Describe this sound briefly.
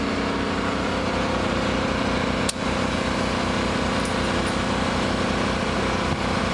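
Pneumatic impact wrench hammering in a rapid series of short bursts that come closer together, running the wheel nuts onto a truck wheel.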